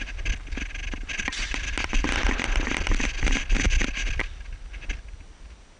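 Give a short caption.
Airsoft gunfire.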